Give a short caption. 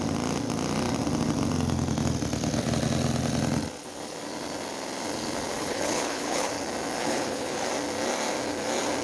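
CISON FG-VT9 9cc V-twin model petrol engine running steadily.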